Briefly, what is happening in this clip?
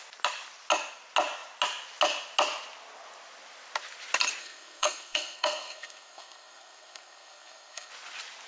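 A hatchet knocking on a wooden wedge driven into a mossy log, splitting it lengthwise.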